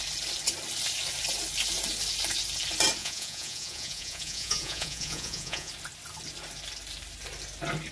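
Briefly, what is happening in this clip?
Hot oil sizzling in an iron kadhai, with a steel spatula scraping and clicking against the pan as it stirs.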